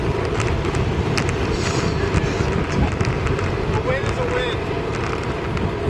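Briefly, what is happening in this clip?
Wind and road noise from a road bike riding at speed, with a steady hum from the tyres on the tarmac.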